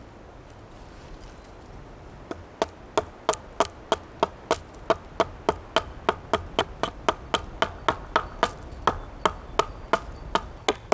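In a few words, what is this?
hatchet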